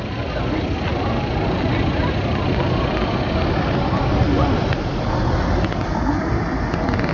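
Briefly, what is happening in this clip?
City street ambience: a steady rumble of passing traffic with a hubbub of distant voices.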